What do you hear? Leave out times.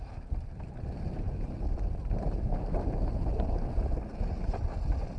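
Mountain bike running fast down a leaf-covered dirt trail, picked up by a GoPro on the ride: a constant low rumble of wind and tyres over the ground, with frequent knocks and rattles from the bike over bumps.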